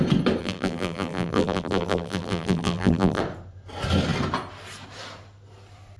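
Carpet stair tool (tucker) scraping in rapid rasping strokes along the carpet edge at the wall, tucking it down behind the tack strip; the strokes stop about three and a half seconds in, with one shorter scrape after and fainter handling near the end.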